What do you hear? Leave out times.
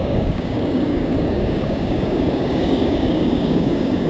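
Surf breaking on a beach with wind buffeting the microphone.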